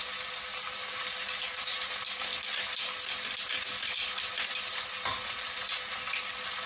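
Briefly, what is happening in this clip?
Carrots sizzling faintly in a wok while a metal garlic press crushes a garlic clove over it.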